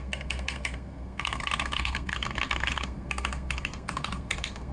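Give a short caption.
Typing on an Ultimate Hacking Keyboard, a split mechanical keyboard fitted with lubed Tangerine linear switches over case and plate foam: a fast, even run of keystrokes.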